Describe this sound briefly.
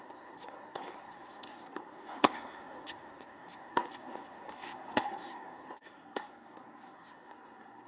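Tennis ball struck by rackets and bouncing on a hard court during a rally.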